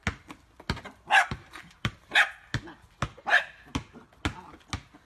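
A small dog barking again and again in high yelps, three loud ones about a second apart, while a basketball is dribbled on an asphalt driveway, its bounces sharp knocks about twice a second.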